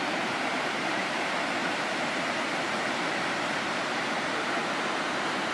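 Water rushing steadily over sandstone ledges and through shallow pools, the continuous sound of a small waterfall cascade.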